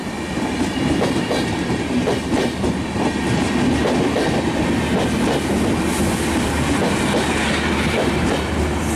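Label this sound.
train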